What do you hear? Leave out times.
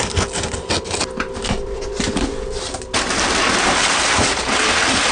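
Cardboard shipping box being opened by hand: cardboard flaps and packing material scraped, tapped and crinkled.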